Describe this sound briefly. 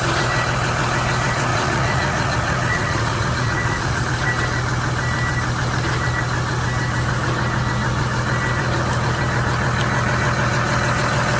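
Tracked snow groomer's diesel engine running steadily while it powers a front-mounted roller winder reeling in safety netting.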